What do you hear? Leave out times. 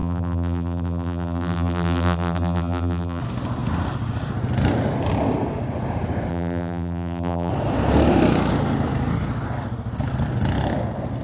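Yamaha Raptor sport ATV's single-cylinder four-stroke engine running throughout while being ridden, revved up in repeated surges.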